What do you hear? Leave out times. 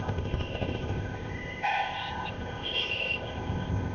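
Vehicle horns honking in congested street traffic over a crowd's chatter.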